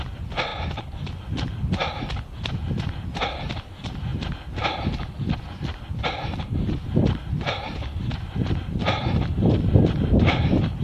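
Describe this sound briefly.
A runner's footsteps on a path in a steady, even rhythm, picked up by a body-worn action camera, over a low rumble.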